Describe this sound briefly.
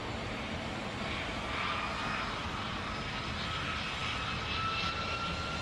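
Jet engines of an American Airlines Boeing 757 on final approach: a steady rumble with a high fan whine. The whine rises slightly in pitch.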